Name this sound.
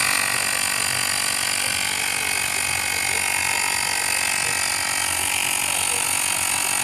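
tyre inflator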